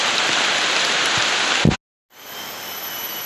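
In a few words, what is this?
insects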